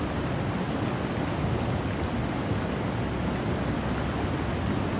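Fast mountain river rushing over rocky rapids: a steady, even roar of white water.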